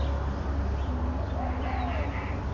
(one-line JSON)
{"title": "Totara Vale, Auckland, New Zealand - 7AM Breakfast Near Ellice Road", "date": "2012-03-07 07:30:00", "description": "This is a recording out of my window from my H4n during breakfast before I head for class.", "latitude": "-36.77", "longitude": "174.73", "altitude": "47", "timezone": "Pacific/Auckland"}